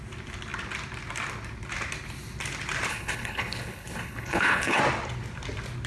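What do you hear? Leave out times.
Small plastic Play-Doh tubs and a clear plastic bag being handled at a table: light taps and crinkling.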